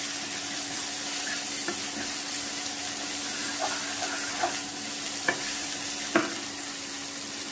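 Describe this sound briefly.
Onions with garlic-ginger paste and ground spices sizzling steadily in oil in a pan while being stirred and fried down for a curry base, with a few sharp knocks of the spatula against the pan.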